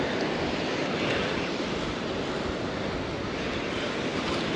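Steady rushing noise of wind and breaking surf, even throughout with no distinct events.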